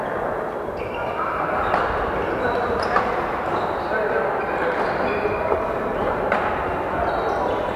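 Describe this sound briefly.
Badminton play in a reverberant hall: irregular racket strikes on shuttlecocks, short squeaks of court shoes on the wooden floor, and players' voices.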